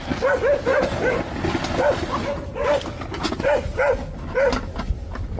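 Dogs barking: about eight short barks in a loose series that stops about five seconds in.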